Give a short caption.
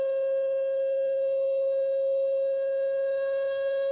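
Loudspeaker driven by a signal generator, playing a steady mid-pitched tone with faint overtones while it is tuned toward the wine glass's resonant frequency.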